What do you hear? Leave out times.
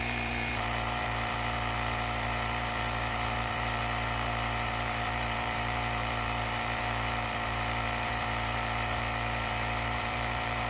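Carsun cordless mini tyre inflator (portable air compressor) running steadily while pumping up a car tyre: a loud, even mechanical drone with several steady tones.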